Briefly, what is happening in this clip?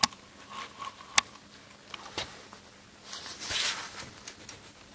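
Lake water splashing and lapping at the edge of a dock in several short surges.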